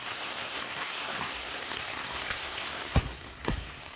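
Consumer fireworks: a steady dense hiss, then two sharp launch thumps about half a second apart, about three seconds in, as shells lift off.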